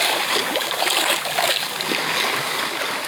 Cap de l'Horta, Alicante, Spain - (11 BI) Waves on rocks
Binaural recording laying down on rocks at Cap de l'Horta.
Recorded with Soundman OKM on Zoom H2n.